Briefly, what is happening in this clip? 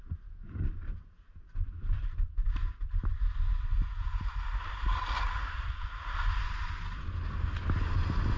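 Snowboard sliding along a packed snow traverse: a steady scraping hiss of the board on snow with wind rumbling on the microphone.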